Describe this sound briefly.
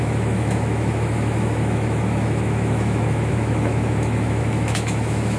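Boat's motor running steadily.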